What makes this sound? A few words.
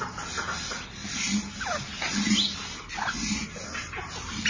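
francolin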